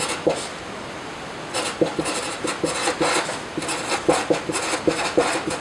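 Felt-tip marker writing on paper, a quick run of short scratching strokes as letters are drawn one after another, with a pause of about a second near the start.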